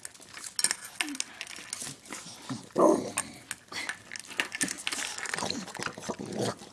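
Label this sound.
dog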